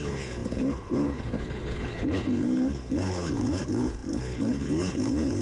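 Dirt bike engine revving up and down with constant throttle changes as it is raced along a rough wooded trail, heard from on the bike. The pitch rises and falls over and over.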